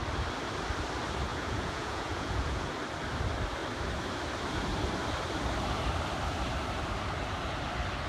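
Ocean surf breaking on a beach, a steady wash of noise, with wind buffeting the phone's microphone in a low, gusty rumble.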